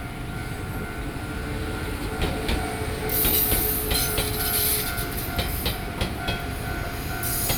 Beside railroad tracks, Traffic Sound, In the railway level crossing, Trains traveling through